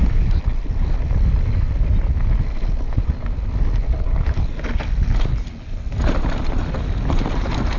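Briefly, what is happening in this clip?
Wind rumbling on a GoPro's microphone during a fast mountain-bike descent, with the tyres and bike rattling over loose stones.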